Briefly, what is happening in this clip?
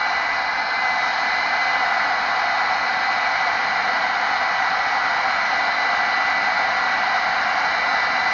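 An old hairdryer used as a blower on a coal fire, running steadily with a rushing whoosh and a thin high whine.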